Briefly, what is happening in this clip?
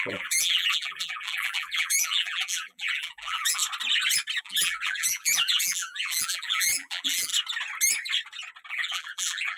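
Rosy-faced (peach-faced) lovebirds chattering without a break, in rapid harsh squawks mixed with many sharp high chirps.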